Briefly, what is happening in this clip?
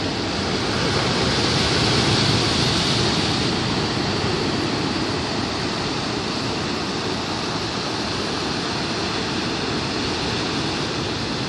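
Sea waves breaking onto rocks and a sandy beach.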